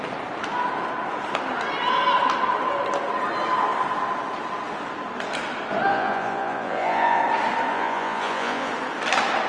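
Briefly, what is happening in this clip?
Ice hockey game in play: skates scraping, sticks clacking and the puck thudding against the boards in scattered sharp knocks.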